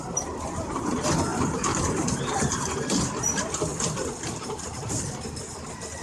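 Small kiddie train ride running past on its track with a steady mechanical rumble and many sharp clicks and clatters, loudest about one to three and a half seconds in as the cars go by.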